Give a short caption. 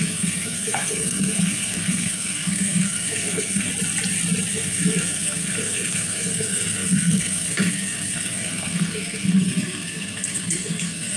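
Shrimp and onions sizzling in sauce in a nonstick frying pan, a steady hiss. A wooden spoon knocks and scrapes against the pan now and then as it is stirred.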